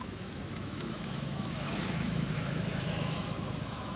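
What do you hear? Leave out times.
A motor vehicle passing on the road.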